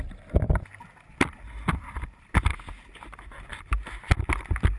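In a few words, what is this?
scuba regulator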